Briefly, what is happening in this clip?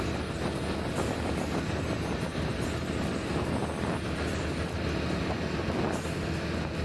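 Steady rush of wind on the microphone mixed with motorcycle engine and road noise, riding at highway speed of about 60–65 km/h.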